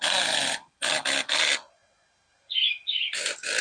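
Twin-hammer air impact wrench triggered in several short bursts, each under a second, with air hissing through it and a spinning-motor tone.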